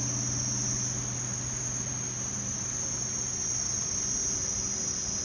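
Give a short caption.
A chorus of cicadas in summer, one steady high-pitched drone without breaks.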